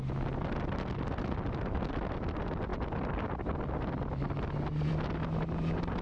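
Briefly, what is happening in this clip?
Yamaha MT-09 Tracer's three-cylinder engine running under way, with wind rushing over the microphone.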